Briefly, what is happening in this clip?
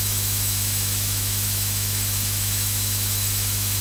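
Steady low electrical hum and hiss of an old 1960s television film soundtrack, with no other sound.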